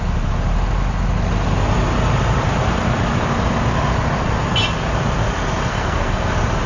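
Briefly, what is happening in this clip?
Steady rumble of dense, slow road traffic (motorbikes, cars and heavier vehicles) heard from a motorcycle moving through it.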